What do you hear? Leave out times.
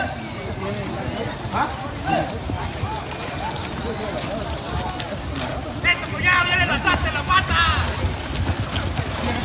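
Horses moving on a dirt arena, their hoofbeats under a background of crowd voices and shouts.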